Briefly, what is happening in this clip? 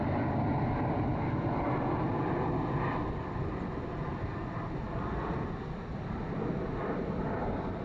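Boeing 787-9's twin GEnx-1B turbofan engines during a low flyover and climb-away.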